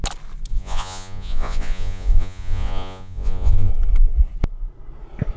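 Handling and shuffling noise as a steel tape measure is pulled out and laid along a ballistic gel block, with several sharp clicks and a low rumble, loudest a little before the middle.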